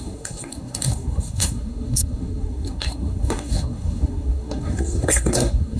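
Scattered small clicks and taps of a spoon against a cream cheese tub and a plate as cream cheese is scooped out and spread onto pieces of grilled rice cake.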